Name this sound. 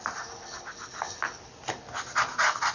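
ink blending tool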